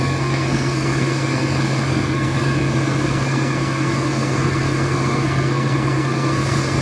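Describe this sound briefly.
Steady droning hum of a motor-driven air blower running without change.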